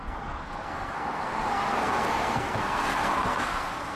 Pancevacki most, Belgrade - Pancevacki most (Pancevo bridge)